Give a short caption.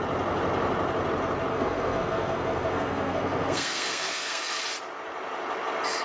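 Idling diesel-electric locomotive engine (a State Railway of Thailand Alsthom ALS-class unit) running steadily.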